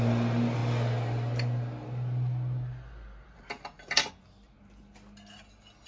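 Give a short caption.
Hand file rasping back and forth on a clutch-cable barrel fitting, a steady run of quick scraping strokes as the piece is shaped down to size.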